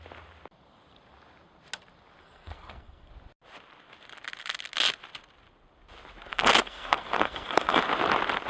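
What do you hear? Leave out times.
Small dry dead twigs being snapped off the lower branches of an eastern white pine by hand.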